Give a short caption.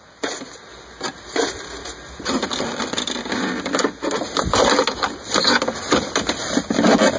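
Wiring-harness plastic connectors and console trim being handled and shifted by hand: irregular rustling with scattered clicks and light knocks.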